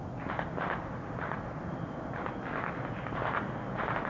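Scattered distant firecracker pops, about eight in four seconds at uneven gaps, each with a short echoing tail, over a steady low rumble of distant traffic.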